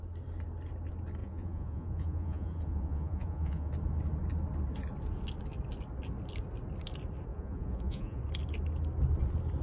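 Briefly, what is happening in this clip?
Close-up chewing of a crispy fried chicken sandwich with onion rings and bacon, with many small crunching clicks, over a steady low rumble in a car's cabin.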